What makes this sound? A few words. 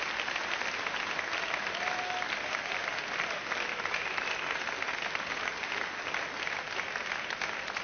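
crowd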